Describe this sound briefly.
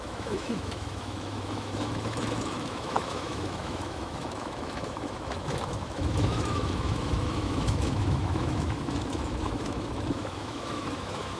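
Motorcycle engine running at low speed over a rough gravel track.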